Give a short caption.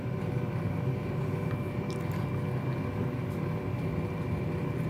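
A steady mechanical hum with a few faint, even high tones in it, and a few faint clicks.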